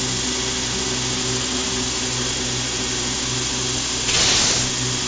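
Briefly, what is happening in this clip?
Belt grinder running steadily, its motor humming under the hiss of the abrasive belt as a CPM 15V steel knife blade is ground against it, throwing sparks.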